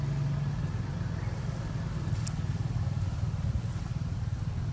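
Steady low engine rumble, like a motor vehicle running close by, with one faint click about two and a half seconds in.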